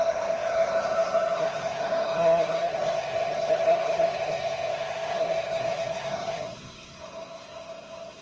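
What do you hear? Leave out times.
Okuma Cadet Mate CNC mill plunge milling a billet: a steady cutting noise.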